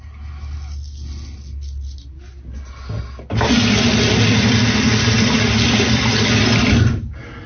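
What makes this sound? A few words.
tap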